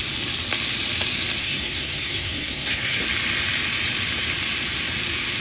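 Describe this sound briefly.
Pork belly and beef frying in butter in a stainless steel wok.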